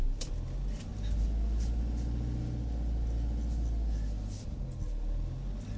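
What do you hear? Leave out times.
Motorhome engine pulling the vehicle along at low speed, with a strong low rumble.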